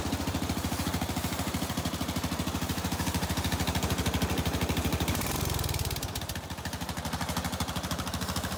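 Riding lawn mower's small single-cylinder-style engine running steadily at idle, an even rapid pulsing, with a brief deeper rumble about halfway through.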